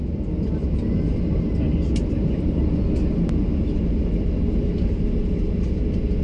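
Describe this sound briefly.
Cabin noise inside a Boeing 737-800 on the ground.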